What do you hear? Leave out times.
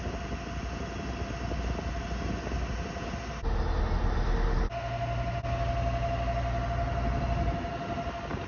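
Water taxi's engine running steadily as the boat crosses the lake.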